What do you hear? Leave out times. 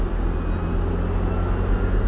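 Mercedes-Benz EQS SUV, a battery-electric car, driving on the road.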